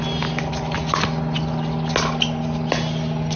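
Pickleball rally: sharp pops of paddles striking a plastic pickleball. Three loud hits come about a second apart, starting a little over half a second in, followed by a fainter one. A steady low hum runs underneath.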